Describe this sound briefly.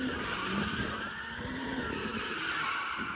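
BMW M2 drifting in a circle, its tyres squealing continuously with a wavering pitch. Underneath, the turbocharged straight-six's engine note rises and falls with the throttle.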